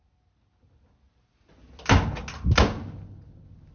Sound effects > Objects / House appliances
Dryer Door Open & Close
Household dryer door being opened and closed.